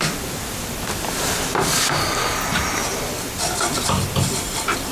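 Handling noise: a few soft knocks and rubbing sounds, two of them close together about two seconds in and a small cluster near four seconds, over a steady hiss.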